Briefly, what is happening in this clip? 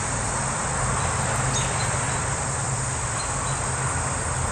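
A steady, high-pitched insect chorus over a low rumble on the microphone.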